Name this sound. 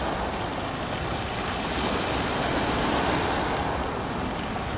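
waves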